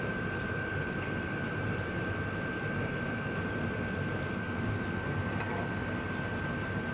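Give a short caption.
Saucepan of fish simmering in vinegar and water on a gas stove burner: a steady hiss with a thin, steady high whine running through it.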